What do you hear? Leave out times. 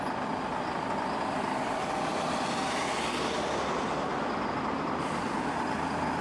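Road traffic with city buses going past: diesel bus engines running over tyre and road noise, the sound changing abruptly a couple of times.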